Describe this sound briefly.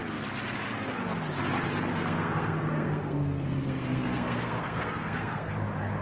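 P-51D Mustang racer's Merlin V12 engine and propeller at full power on a fast low pass.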